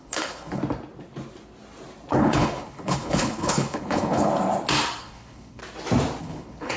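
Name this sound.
objects handled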